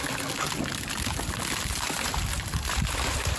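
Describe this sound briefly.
Crane winch hauling a wire shopping cart up on its cable.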